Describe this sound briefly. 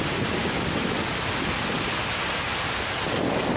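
Winter storm waves on Lake Superior breaking, a steady rush of surf and wind.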